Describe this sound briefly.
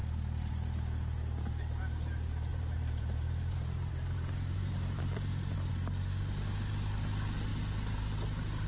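Piston engine and propeller of a high-wing single-engine light airplane, heard inside the cabin, running with a steady drone.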